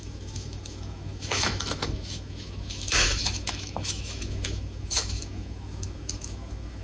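Paper template being pulled and torn away from a pinned epaulette: faint rustling and small clicks of handling, with a sharp click about three seconds in and a smaller burst of clicks near two seconds.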